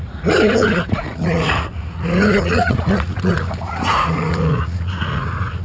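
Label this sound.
dog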